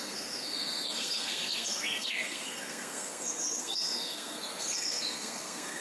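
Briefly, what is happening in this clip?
Songbirds singing.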